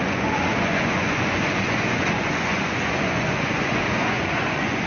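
A waterfall swollen by heavy rain, with muddy floodwater rushing steadily over the rocks in an unbroken roar of water.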